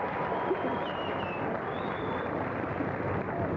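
Concert audience applauding and cheering, with a high whistle from the crowd around the middle.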